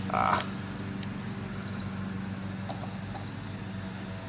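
Crickets chirping in a steady rhythm, about two to three chirps a second, over a low steady hum. A short scratchy noise about half a second in is the loudest moment.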